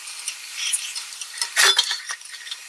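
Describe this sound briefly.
Scattered small clicks and light metallic taps as the oil rain lamp's metal frame and end discs are handled.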